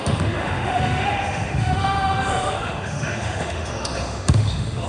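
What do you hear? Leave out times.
Basketball being dribbled on a hardwood gym floor, with sharp bounces, short high squeaks and players' voices ringing in a large hall.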